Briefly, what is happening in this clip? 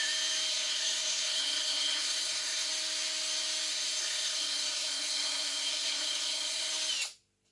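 Cordless drill set to gear 1, turning a paddle mixer through two-part mould-making silicone at low speed so as not to stir in bubbles.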